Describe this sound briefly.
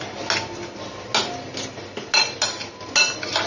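Metal spoon stirring a wet spice-paste marinade in a glass bowl, with irregular scraping and sharp clinks of the spoon against the glass.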